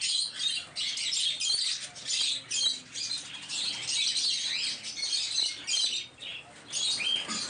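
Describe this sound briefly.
African grey parrot making its own sounds: short rising whistles scattered among bursts of rasping, hissing and rustling noise.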